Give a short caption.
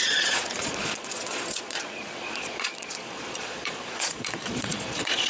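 Light metallic clinks and rattles of a steel C-clamp and a chrome trailer-hitch ball mount being handled and clamped down onto a wooden block.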